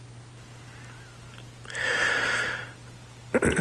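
A quiet stretch over a steady low hum, broken about halfway by a single soft breathy exhale lasting about a second. Near the end a man starts to clear his throat.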